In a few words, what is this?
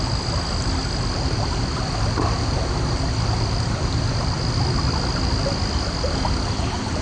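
insects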